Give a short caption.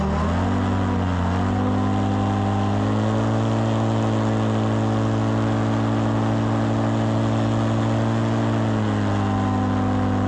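Airboat's stock Yamaha Apex four-cylinder four-stroke engine and Whirlwind Excalibur propeller running loud.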